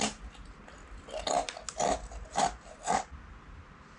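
A crisp onigiri senbei rice cracker being bitten and chewed: a sharp crunch at the start, then four crunching chews about half a second apart.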